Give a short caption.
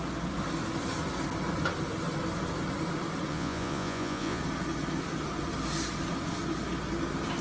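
Steady rumbling roar of a commercial kitchen's gas range, its burners running under pots of meat on the boil.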